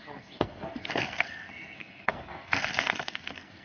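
Hammer striking a concrete block wall during manual demolition: two sharp blows, with masonry breaking apart, and voices in the background.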